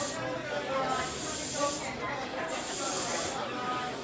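Repeated bursts of air hissing, each about a second long and coming back every couple of seconds over a low hum, from a stopped electric train standing at the platform, with people talking quietly in the background.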